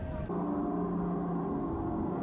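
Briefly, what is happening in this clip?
Electric go-karts running on a rooftop race track.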